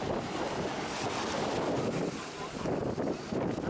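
Wind buffeting the microphone over small waves washing in around the waders' legs in shallow sea water.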